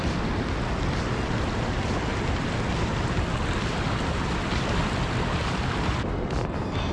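River water rushing over shallow rapids, a steady loud rush with wind rumbling on the microphone.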